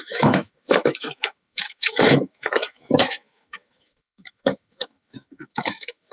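Irregular short clicks and rustles of handling close to the microphone, coming in scattered bursts with brief gaps.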